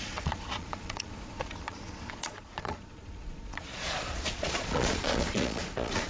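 Scattered light clicks and taps, then footsteps on a wooden floor coming closer, with heavier steps in the second half.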